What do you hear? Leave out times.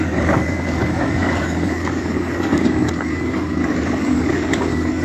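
Hyundai 140W excavator's diesel engine running steadily under load.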